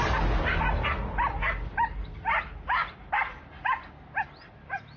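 Dog barking in a fast run of short, sharp barks, about two to three a second, at a wild boar during hunting-dog training. A loud rushing noise cuts off just after the start.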